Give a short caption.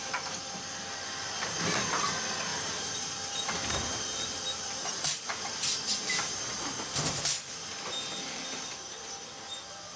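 Electric Heil side-loading garbage truck working: a steady electric whine from its motors and hydraulics.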